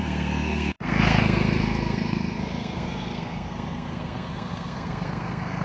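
Motorcycle engine running steadily while riding along a road. The sound cuts out for an instant about a second in, then carries on.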